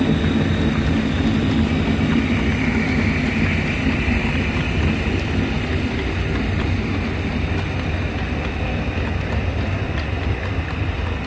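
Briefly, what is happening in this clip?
HO scale model freight train rolling past close by.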